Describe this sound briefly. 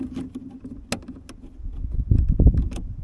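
Scattered small clicks and taps of a thin steel cable and the metal lid latch of a Scania toolbox being worked by hand.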